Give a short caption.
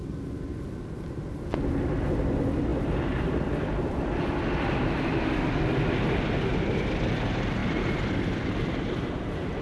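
The radial engines of a four-engined Martin M-130 Clipper flying boat droning as it flies past, on an old, hissy film soundtrack.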